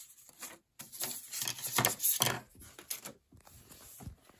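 Sheets of paper being handled and rustled, with a run of irregular crinkles and a soft knock near the end as pieces are set down on the desk.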